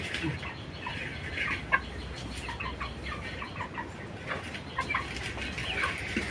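Broiler chickens clucking softly: scattered short, faint calls.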